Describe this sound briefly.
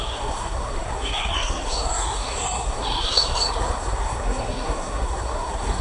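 Woodland birds chirping and calling, short high notes scattered throughout, over a steady low rumble of background noise.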